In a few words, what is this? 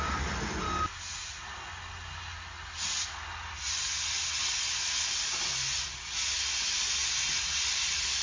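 welding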